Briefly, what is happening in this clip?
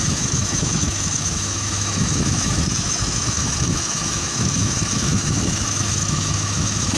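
Steady background drone.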